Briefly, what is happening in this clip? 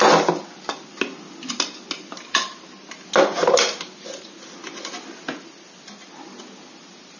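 Plastic parts of a SVAVO V-370 automatic soap dispenser clicking and knocking as they are handled and fitted together: a cap pressed onto the pump inside the housing. A few sharp clicks.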